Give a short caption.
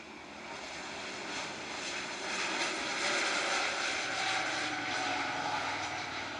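Airbus A320neo airliner's Pratt & Whitney PW1100G geared turbofan engines at takeoff thrust as it rolls down the runway and lifts off.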